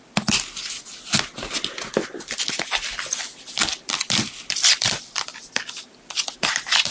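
Clear hard-plastic trading card cases being picked up and stacked, with about eight sharp, irregular clacks as the cases knock together and soft rustling of plastic card sleeves between them.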